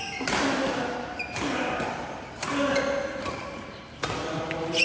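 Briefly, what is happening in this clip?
Badminton rally.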